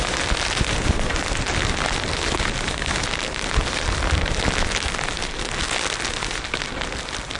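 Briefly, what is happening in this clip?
Skis running through deep powder snow: a steady hiss with many small crackles.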